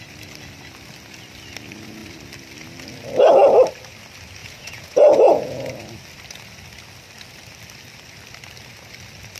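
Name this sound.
dog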